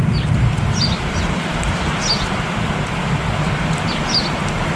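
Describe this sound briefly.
Small songbirds giving short, high chip calls, about a dozen scattered through, over a steady low rumble.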